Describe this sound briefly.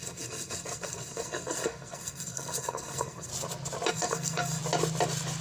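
A Happycall frying pan being rubbed and shifted around on a hard floor, making a rasping scrape.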